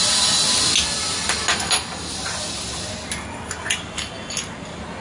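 A plastic modak mould being handled and set down on a counter: a few sharp clicks and taps about a second in, then lighter taps. A steady hiss runs under them and drops away about three seconds in.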